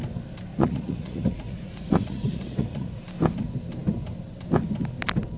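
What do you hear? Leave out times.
Inside a car in the rain: a low rumble from the car under many sharp ticks and taps, the sound of raindrops hitting the windshield and roof.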